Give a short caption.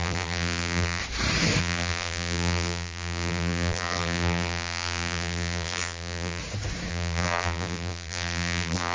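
Carpet-cleaning extraction wand pulled over Berber carpet: a steady rushing hiss of vacuum suction that swells and dips with each stroke.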